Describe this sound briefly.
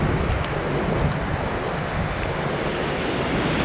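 Steady wash of ocean surf with wind gusting on the microphone, the wind rumbling low and uneven.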